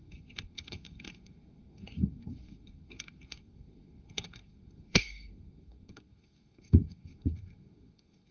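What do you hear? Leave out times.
Hard plastic Natoons Maxi toy figure being handled and its parts fitted together: irregular sharp clicks and taps of plastic on plastic.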